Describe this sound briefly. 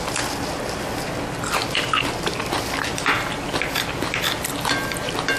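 Close-miked chewing with scattered wet mouth clicks and smacks, mixed with light taps of wooden chopsticks against a ceramic plate.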